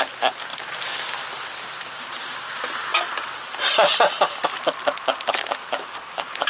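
A person laughing in quick rhythmic bursts, stopping for a couple of seconds of steady hiss and then starting again.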